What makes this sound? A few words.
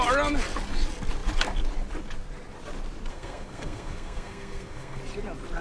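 wind and sea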